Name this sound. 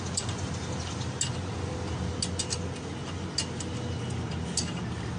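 wrench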